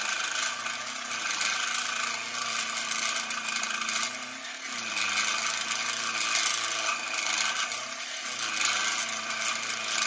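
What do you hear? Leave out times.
Proxxon MF70 micro milling machine with a brushless inrunner spindle motor, its 6 mm end mill taking a cut about 2 mm deep in steel.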